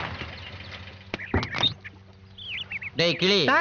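A voice with a short outburst near the middle and speech again from about three seconds in, with a few faint high chirps in between.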